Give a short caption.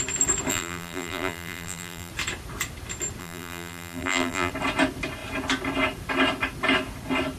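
Small stainless steel draft fittings (tailpieces and beer nuts) clicking and clinking as they are handled and threaded together by hand. Scattered sharp clicks.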